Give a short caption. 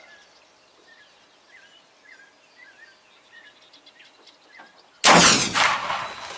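A bird chirps in short, evenly repeated calls over a quiet background.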